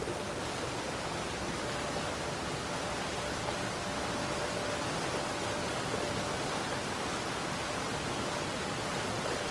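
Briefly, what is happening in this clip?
Waterfall: a steady, unbroken rush of falling water that holds an even level throughout.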